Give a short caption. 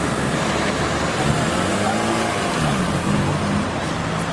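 Steady road traffic noise with a background murmur of crowd voices, broken by a few sharp knocks.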